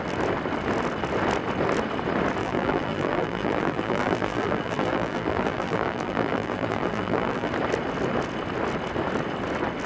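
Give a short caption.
Steady rush of wind and tyre rolling noise from a track bike riding fast on wooden velodrome boards, picked up by a camera on the front fork, with a faint steady high tone running through it.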